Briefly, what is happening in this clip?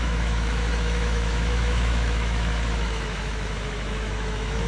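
Massey Ferguson 290 tractor's diesel engine running steadily under load while pulling a tillage implement through dry soil, with a thin whine that wavers slowly in pitch.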